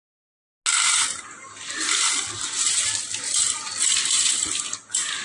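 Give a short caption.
Kitchen tap running onto a mesh strainer over a steel sink as food is rinsed.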